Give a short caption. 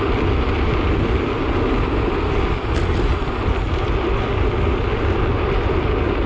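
Steady rush of wind over the microphone of a camera on a road bike riding at speed, with road and tyre noise underneath.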